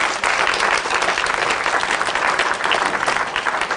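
Audience applauding, many hands clapping together; it starts a moment in and holds steady.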